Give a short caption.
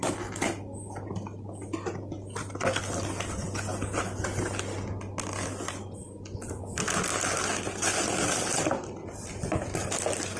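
Cardboard box flaps and a plastic bag rustling and crinkling as a clothes iron wrapped in plastic is handled and taken out of its box, with scattered light taps and clicks.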